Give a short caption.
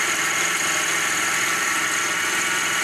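Sieg SX2P mini-mill spindle running with a steady whine while an end mill takes a light facing cut, about a quarter of a millimetre deep, across a mild steel block.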